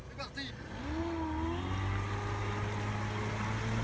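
Outboard motor running steadily, with a low hum that picks up about a second in. A person's drawn-out wavering exclamation rises over it briefly.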